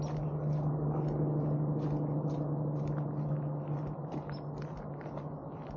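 Footsteps of a person walking down a mountain road, regular steps about three a second. Under them runs a steady low hum that fades in the second half.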